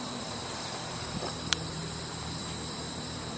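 Steady high-pitched insect trilling, with one sharp click near the middle.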